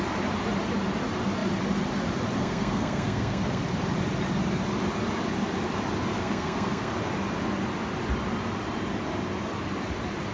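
Steady city street traffic noise with a low, even engine hum.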